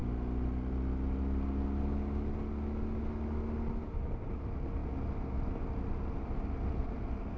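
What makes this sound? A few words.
motorcycle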